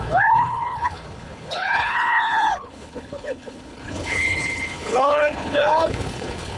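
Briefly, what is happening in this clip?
A young man screaming in fright while riding a fairground ferris wheel.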